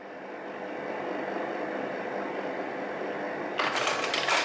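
A steady mechanical hum fades in, then about four seconds in a quick run of sharp mechanical clicks, roughly half a dozen in a second.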